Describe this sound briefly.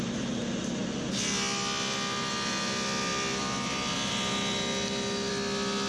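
Woodmaster 725 planer with a helical cutterhead running steadily under dust-collector suction.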